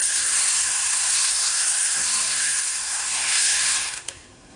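Sheep-shearing machine handpiece running while it shears wool from a sheep's flank: a steady buzzing hum with a bright hiss. The sound drops away sharply about three and a half seconds in.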